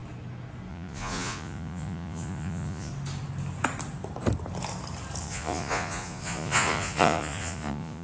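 A cat in a disposable diaper drags its hind legs across a tile floor, making repeated scuffs and rustles of the diaper against the tiles. A few sharp taps stand out, around the middle and near the end, over a steady low hum.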